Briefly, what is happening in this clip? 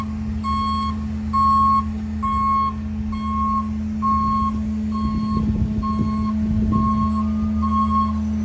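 Garbage truck engine running with a steady drone.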